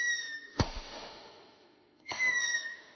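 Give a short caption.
A 16-shot 'missile' firework cake on a remote-control boat firing shot after shot.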